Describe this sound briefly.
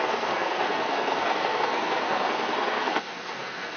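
Old engine-driven machinery running.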